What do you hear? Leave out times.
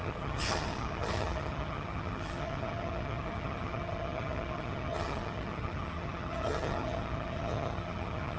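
Diesel engine of a piece of heavy equipment running at a steady idle.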